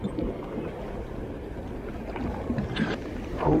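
Steady wind rumbling on the microphone over lake water lapping against a pier.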